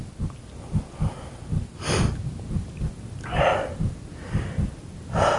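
A mountain biker breathing hard: three loud breaths about a second and a half apart. Under them runs a string of dull low thumps, about three a second.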